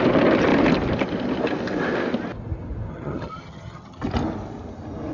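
Riding noise from a Nireeka Mega electric bike rolling over dirt: a steady rush that cuts off abruptly about two and a half seconds in. After that, quieter background with a few light knocks.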